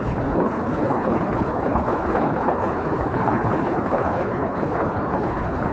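Steady wind rushing over the microphone, with choppy water around a small boat.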